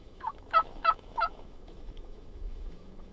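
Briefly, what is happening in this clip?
Wild turkey calling: repeated short runs of quick yelping and clucking notes.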